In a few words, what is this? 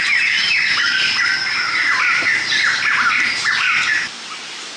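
forest ambience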